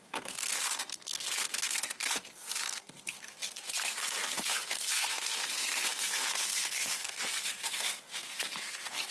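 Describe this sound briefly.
Plastic bags and foam wrap crinkling, rustling and tearing as a boxed puzzle cube is unwrapped.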